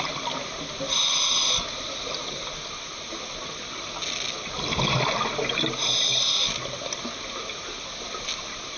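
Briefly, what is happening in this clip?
Underwater scuba breathing.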